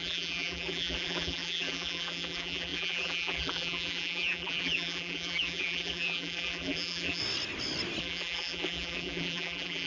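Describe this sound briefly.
Seabird colony calling: a constant din of many birds' short cries overlapping, with some louder calls standing out here and there.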